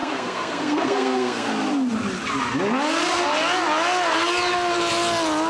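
Porsche 911 GT3 rally car's flat-six engine at high revs through a corner. The revs fall about two seconds in as it slows for the bend, then climb sharply and hold high as it accelerates out.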